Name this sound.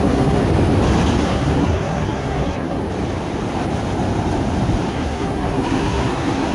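ocean waves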